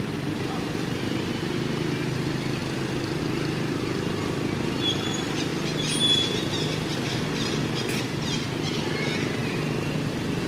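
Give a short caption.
Outdoor ambience.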